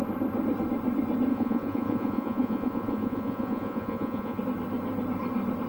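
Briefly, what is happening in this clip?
Steam locomotive working a train on the main line.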